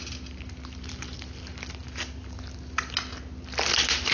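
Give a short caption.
Hands kneading and squeezing a large mass of glossy slime mixed with clay and makeup, giving irregular sticky pops and crackles as air pockets in it burst. The sounds come in busy spells.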